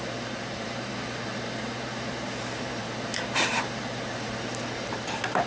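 Steady fan-like hum and air noise in a small room, with a short scratchy rustle about three seconds in and a few sharp clicks near the end.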